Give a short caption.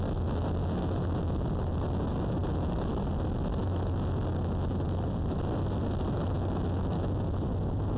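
Blade 350 QX quadcopter's brushless motors and propellers, a loud steady hum picked up by the camera riding on the drone, with wind on the microphone. The low hum strengthens in the later part as the drone climbs.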